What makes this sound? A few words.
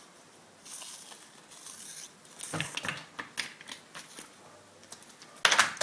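cat scratching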